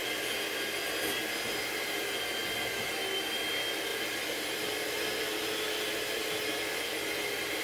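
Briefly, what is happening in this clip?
Electric mixer running at a steady speed, beating softened cream cheese.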